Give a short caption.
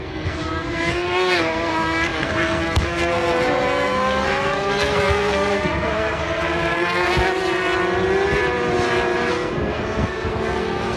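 Several racing motorcycle engines at high revs. Their pitches overlap and keep rising and falling through gear changes as a group of bikes passes.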